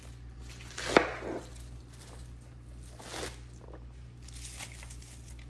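Kitchen knife slicing through half a head of cabbage on a plastic cutting board, shredding it into thin strips: one sharp knock of the blade on the board about a second in, then a few softer slicing strokes, over a low steady hum.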